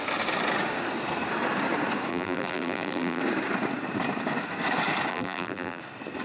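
SUV with a front-mounted snowplow passing close by, its engine running as the blade pushes snow, with a steady rushing noise and scattered crunching.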